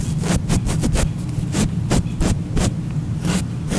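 A small brush stroked across the metal grille of a Blue Yeti microphone, heard as about a dozen short scratchy strokes at an uneven pace over a steady low hum.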